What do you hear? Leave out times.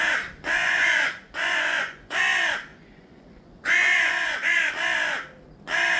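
Crow cawing.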